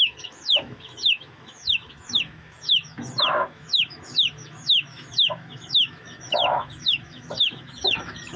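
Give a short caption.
Domestic chicks peeping continuously.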